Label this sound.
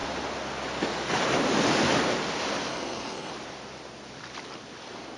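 ocean waves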